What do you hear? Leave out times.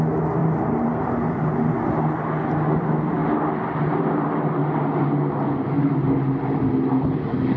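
Avro Lancaster's Rolls-Royce Merlin engines running steadily, first heard from inside the rear gun turret in flight as a deep steady rumble.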